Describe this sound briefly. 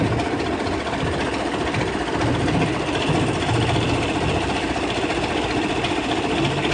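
Two-head Brother multi-needle commercial embroidery machine stitching a logo.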